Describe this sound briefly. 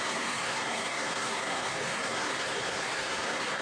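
O-gauge model freight train running on three-rail track with a steady rolling clatter of wheels.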